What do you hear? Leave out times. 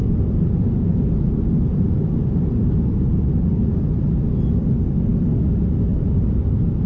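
Airbus A330's jet engines heard from inside the cabin, spooling up to takeoff thrust with a rising whine that settles into a steady high tone, over a loud, growing rumble of the takeoff roll.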